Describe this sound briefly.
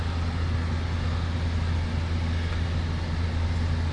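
Embraer regional jet's turbofan engines running at taxi power.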